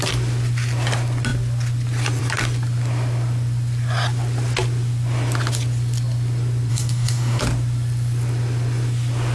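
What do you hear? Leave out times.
Scissors and craft supplies handled on a cutting mat: scattered, irregular sharp clicks and snips over a steady low hum.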